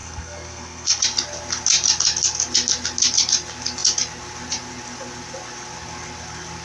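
Red lipstick being pressed and rubbed across the lips: a quick run of small, sharp, wet clicks starting about half a second in, lasting about three seconds, with one more click a little later.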